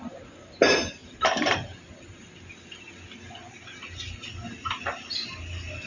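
Metal hand tools and clutch parts clinking during work on a motorcycle's exposed clutch: two loud metallic clanks in quick succession about half a second in, then scattered light clinks.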